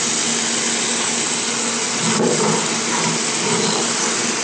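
Ground beef and onion sizzling steadily in a hot frying pan while a spoon stirs through it, with one light knock about halfway.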